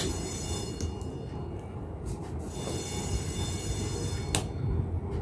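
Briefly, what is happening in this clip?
Cardboard jigsaw puzzle pieces being handled and pressed into place on a hard floor.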